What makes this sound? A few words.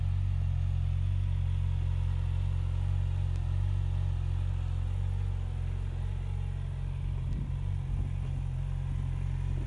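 motorcycle engine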